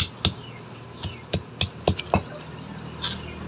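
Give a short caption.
Chickens pecking at hard dirt ground, runs of quick sharp taps.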